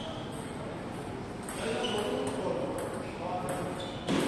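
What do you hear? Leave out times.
Table tennis balls clicking off bats and tables, irregular ticks from several tables in a hall.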